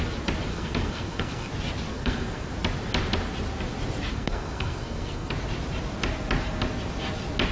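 Chalk writing on a chalkboard: a string of short, irregular taps and scratches as each letter is written.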